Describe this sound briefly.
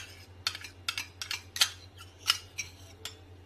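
A metal spoon clinking and scraping against stainless steel bowls as butter is scooped from a small bowl into a mixing bowl of chopped vegetables and cheese. Short scattered clinks.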